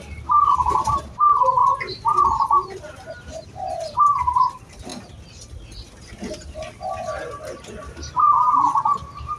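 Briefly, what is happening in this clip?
Local zebra dove (perkutut) cooing: repeated phrases of quick, rolling notes with short pauses between them.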